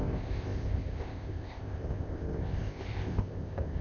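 Strong wind buffeting the microphone over the rush and slap of choppy sea water around a small inflatable boat.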